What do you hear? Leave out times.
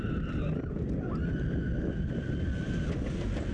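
Vekoma suspended looping coaster train rolling on its track, heard from onboard: a heavy rumble with wind, and a high squeal that rises slightly.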